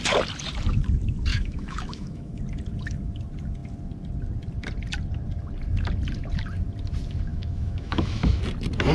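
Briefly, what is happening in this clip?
Water lapping against a fishing kayak's plastic hull, with low wind rumble on the microphone and scattered small clicks and knocks of fishing gear.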